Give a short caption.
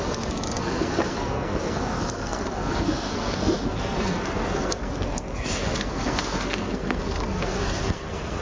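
Steady outdoor wind and water noise, with a few small clicks and rustles from handling fishing tackle.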